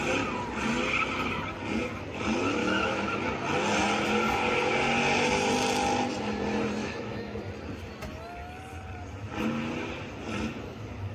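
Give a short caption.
Car engine revving hard during a burnout, its pitch rising and falling in repeated revs, with the spinning tyres squealing on the pavement.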